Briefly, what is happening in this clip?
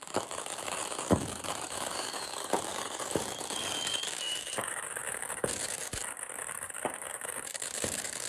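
Consumer firework fountains burning: a steady rushing hiss of spraying sparks, peppered with crackles and pops, with a couple of brief whistling tones.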